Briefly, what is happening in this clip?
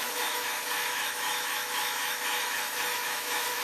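Wooden handle shaping machine running, its rotating cutter head cutting a wooden pickaxe handle with a steady whine over rough cutting noise.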